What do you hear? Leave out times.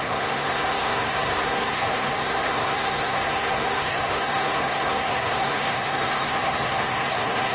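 8mm film projector running: a steady mechanical whir and hiss with a few constant tones, unchanging.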